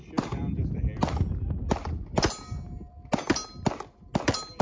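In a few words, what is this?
pistol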